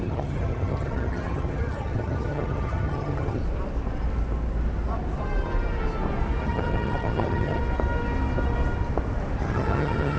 Manchester City Centre - Manchester Buskers
Perhaps the most annoying buskers in the world!